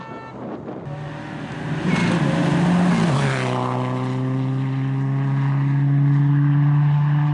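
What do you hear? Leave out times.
Subaru Impreza rally car's turbocharged flat-four engine revving hard, its pitch climbing again and again as it pulls through the gears. The sound breaks off abruptly a few times.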